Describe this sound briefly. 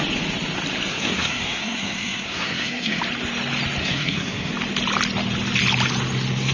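Outdoor ambience by a flooded rice paddy: a steady hiss with a few faint ticks.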